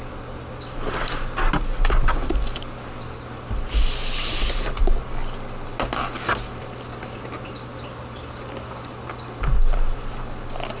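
Glossy paper dust jacket being slid off an oversized hardcover book and handled: rustling and sliding paper with scattered taps and knocks, and a low thump near the end as the book is set down on the table. A steady low electrical hum runs underneath.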